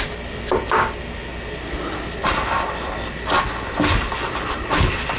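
Irregular light clicks and knocks, about eight of them with the loudest about a second in, from dryer parts being handled and fitted.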